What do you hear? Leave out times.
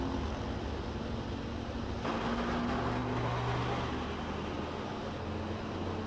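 Truck engine running under way with steady road and wind noise, heard from inside the cab while driving.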